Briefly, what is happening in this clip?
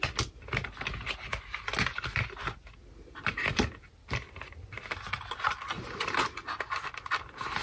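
Handling of cardstock and plastic ballpoint pens: the pens are set into a card box and the box is pushed into a cardstock sleeve, giving a scattered string of light clicks, taps and short paper scrapes.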